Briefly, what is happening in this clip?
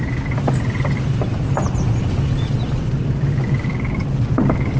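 Animal calls.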